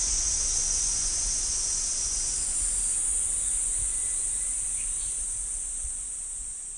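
Cicadas droning in a steady high buzz that shifts a little in pitch about two and a half seconds in and fades away near the end.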